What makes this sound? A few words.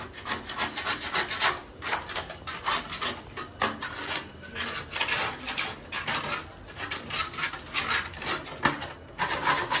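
putty blade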